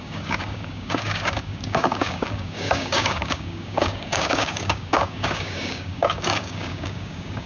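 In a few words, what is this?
paper wrapper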